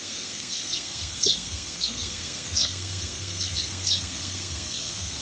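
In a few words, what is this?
bird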